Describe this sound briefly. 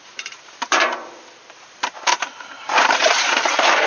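Handling noises: clothing rustling and scuffing as someone moves and works with their hands.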